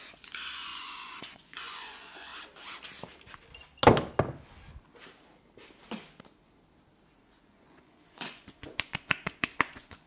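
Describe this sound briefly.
Cologne sprayed from a hose-fed barber's spray bottle.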